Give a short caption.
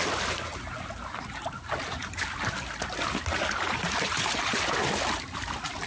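Pool water splashing and sloshing as animals wade and leap through the shallow edge of a swimming pool, with many small splashes.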